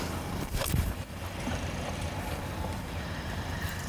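Golf iron striking a ball off the turf: a single crisp impact just under a second in, with a brief dull thud of the club meeting the ground.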